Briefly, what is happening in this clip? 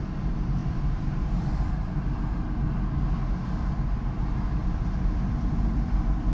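Car driving on city streets.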